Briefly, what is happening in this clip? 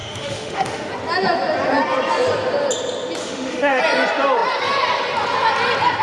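A handball bouncing and slapping on a wooden sports-hall floor, mixed with voices calling out on court, all echoing in the large hall.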